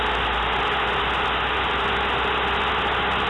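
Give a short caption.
Steady, loud in-flight noise of a light aircraft, a constant rushing drone with a faint steady hum and a low rumble under it.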